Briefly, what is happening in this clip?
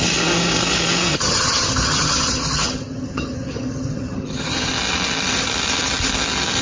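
Welding arc crackling steadily as a bead is laid on a steel axle truss.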